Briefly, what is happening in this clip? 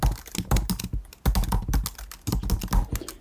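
Typing on a computer keyboard: irregular key clicks in quick runs, with short pauses between them.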